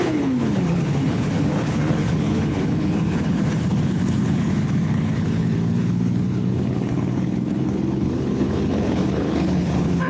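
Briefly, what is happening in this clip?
Loud, steady engine noise of a long column of motorcycles riding past.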